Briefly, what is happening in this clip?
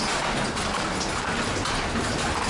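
Footsteps of people walking along a hallway.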